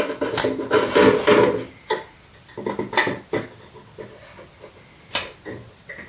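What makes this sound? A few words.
plastic parts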